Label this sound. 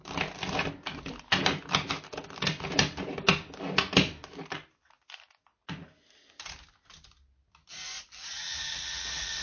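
cube-solving robot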